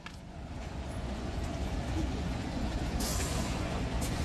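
A route bus's engine running with a low rumble that grows louder, and a burst of compressed-air hiss from the bus's air system lasting about a second, about three seconds in.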